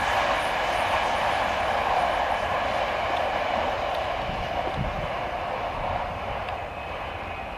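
Electric commuter train running along the track, a steady rail rumble that slowly fades as the train moves away.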